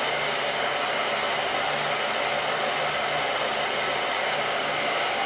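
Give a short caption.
Swimming-pool filter pump running steadily: an electric motor whir with water rushing through the pipes and strainer, and a low hum that pulses faintly. The drain valve is being closed gradually so the pump draws its suction through the vacuum hose.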